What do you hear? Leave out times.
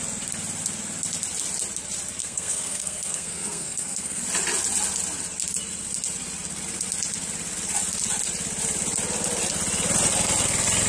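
Water jet from a hose spraying over tractors, a steady crackling spatter and hiss of water striking the metal bodywork and wet ground.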